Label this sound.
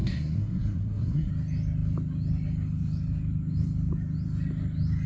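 forest ambience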